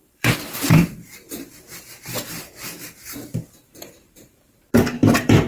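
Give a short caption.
A fork pricking a rolled pizza dough base laid on foil.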